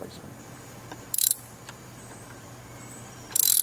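Ratchet wrench on a long socket extension clicking in two short runs, a brief one about one and a half seconds in and a longer one near the end, as the bolt of the crankshaft position sensor on the Mercedes engine is worked by feel. A steady low hum runs underneath.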